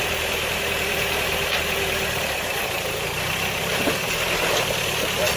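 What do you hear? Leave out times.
The engine of a lifted 4x4 SUV working as it crawls up a steep rock ledge.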